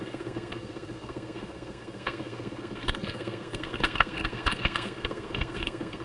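Rifles and gear being handled: scattered clicks and small metallic clinks, bunching into a quick cluster about four seconds in, over a steady low hum.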